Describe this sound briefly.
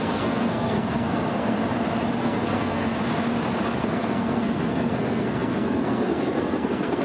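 Freight train of enclosed autorack cars rolling steadily past: steel wheels running on the rails, with a steady hum under the rolling noise.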